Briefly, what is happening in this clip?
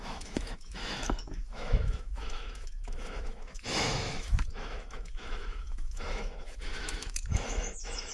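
A rock climber breathing hard under exertion, short puffs of breath one after another, with a couple of sharp clicks.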